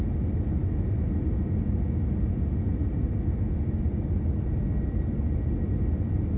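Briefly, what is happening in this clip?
Airbus A321-200 cabin noise on the landing approach: a steady low rumble of the jet engines and airflow, heard from inside the cabin, with a faint steady high tone above it.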